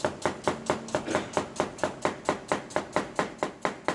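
Chef's knife slicing a peeled potato on a plastic cutting board: a quick, even run of knocks, about five cuts a second.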